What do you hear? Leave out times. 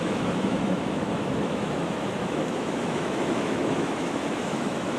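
Sea surf rushing against a rocky shore, a steady roar of water with wind on the microphone.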